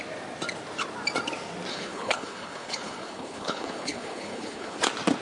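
Badminton rally: sharp, irregular racket-on-shuttlecock hits and brief shoe squeaks on the court, over a low steady arena crowd murmur. The loudest pair of hits comes near the end.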